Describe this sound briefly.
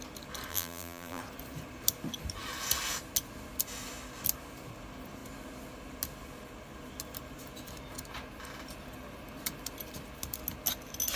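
Small metal repair tools clicking and clinking against a smartphone's opened housing and the work mat: scattered light taps and scrapes as the phone's screws are worked out, with a few short clusters of louder clinks.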